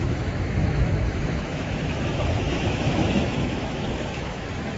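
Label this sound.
sea waves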